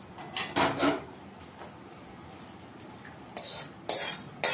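Steel spoon scraping thick curry gravy out of a metal kadhai into a glass bowl: a scrape about a second in, then several quick, louder scrapes of metal on metal near the end.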